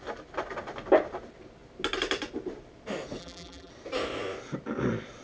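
Amateur radio transceiver speaker giving about four short bursts of garbled, hard-to-make-out voice and static, as other stations transmit on the net.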